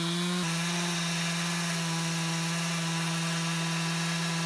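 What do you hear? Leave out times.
Chainsaw on an Alaskan chainsaw mill, running at steady high revs under load as it rips lengthwise through a she-oak log.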